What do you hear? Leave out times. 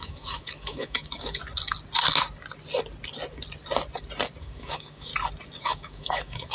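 Close-miked chewing of crisp raw fruit in small bites: many short, crackly crunches and wet mouth sounds, with a few louder crunchy bites.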